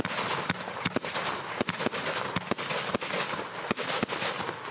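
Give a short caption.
Ziegelstein by Vivid Pyrotechnics, a 120-shot, 30 mm F3 fan compound firework, firing continuously: a rapid, unbroken run of tube launches and bursts with no pauses.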